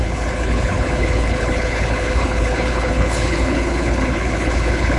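Kobelco SK200 excavator's diesel engine running steadily, a low rumble with a thin steady whine over it.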